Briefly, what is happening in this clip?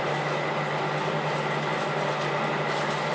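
Steady mechanical hum with a constant faint high whine, a kitchen's machine and room noise. A few faint light ticks sit on top of it.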